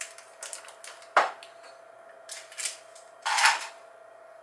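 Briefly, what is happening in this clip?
Kitchen utensils and small items being handled and set down on a counter: scattered clicks and knocks.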